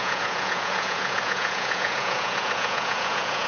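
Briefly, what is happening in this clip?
Diesel engines of a Caterpillar backhoe loader and a concrete mixer truck idling together, a steady, even running with no change in speed.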